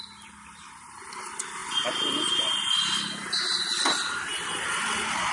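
Roadside traffic noise, a hiss that swells about a second in and stays up, with a short faint tone near the middle and a single click just after.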